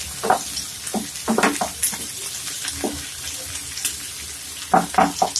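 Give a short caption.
Freshly added sliced onions frying in hot oil in a nonstick pan: a steady sizzle with many sharp crackles.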